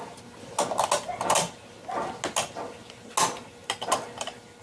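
Irregular light clicks and taps of a sewing machine's parts being handled while its bobbin is filled and rethreaded, with one sharper click about three and a half seconds in.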